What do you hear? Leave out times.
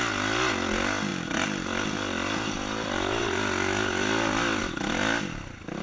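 Honda CRF dirt bike's four-stroke single-cylinder engine revving up and down with the throttle through a woods trail, easing off briefly a few times, with rattle from the bike over rough ground.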